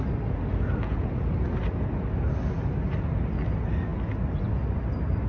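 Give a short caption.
Steady low outdoor rumble of wind and distant city traffic, with faint irregular scuffs of feet on gravel.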